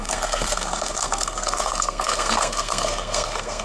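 Light, irregular crinkling and small clicks of a thin sheet of foil or parchment paper being handled and pressed by hand.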